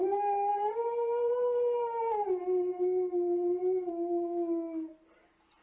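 Siberian husky howling: one long howl that starts by rising in pitch, steps down lower about halfway through and holds there, then stops about four and a half seconds in.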